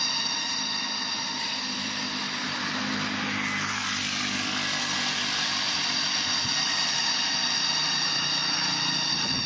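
A ghostly, steady whine of insects, likely cicadas, with several high tones held together without a break. Under it runs a low rumble of wind and riding noise that swells briefly about three seconds in and again near the end.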